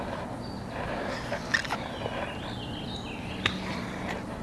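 Birds chirping faintly in the trees, with two sharp clicks, about one and a half seconds in and again about three and a half seconds in.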